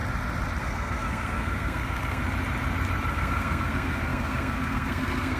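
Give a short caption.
Ford C-series E-One fire truck's diesel engine running steadily while it drives the pump.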